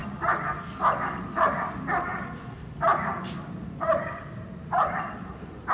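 German Shepherd barking repeatedly and steadily at a decoy holding a bite sleeve, about nine barks at an even pace of one to two a second: a protection dog guarding the decoy with a hold and bark.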